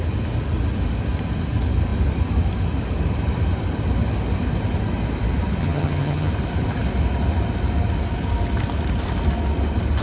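Steady low rumble of vehicle noise with a few faint steady whining tones above it, and a short patch of crackling clicks near the end.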